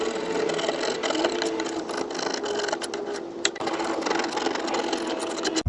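Paint scraper dragging over a pine dresser top, scraping up softened paint and stripper: a quiet rasping with many small clicks. Near the end the sound cuts abruptly to a low steady rumble.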